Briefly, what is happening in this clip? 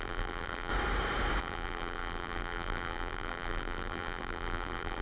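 Motorcycle cruising at steady speed on an open road.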